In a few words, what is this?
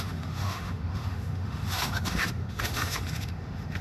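plastic packaging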